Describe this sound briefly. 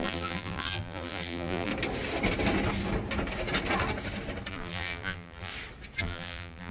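Stone roller hauled by rope over a gravelly earth floor, crunching and grinding as it packs the floor down, in stretches with short pauses between them.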